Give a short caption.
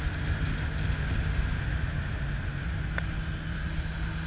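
Kawasaki Zephyr's air-cooled inline-four engine running at a steady cruising speed, heard from on board over wind and road rush.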